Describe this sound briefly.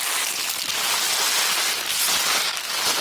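Crinkling and tearing of trading-card pack wrappers as packs are opened and cards handled.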